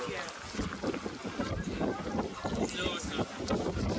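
Wind buffeting the microphone in uneven gusts, with indistinct background chatter of people.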